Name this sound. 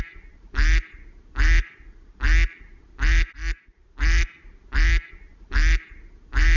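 duck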